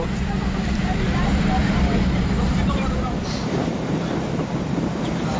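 Steady low drone of a ferry's engines heard on its open deck, with wind noise on the microphone and faint voices.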